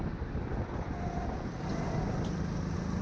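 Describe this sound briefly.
Sodi go-kart's engine heard from the driver's seat at racing speed, its pitch dropping and climbing again as the throttle comes off and back on through the corners, over a dense low rumble.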